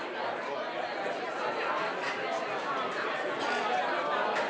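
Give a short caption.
Many people talking at once in a large hall, a steady chatter of overlapping conversations with no single voice standing out.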